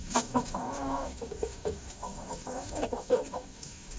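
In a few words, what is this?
chicken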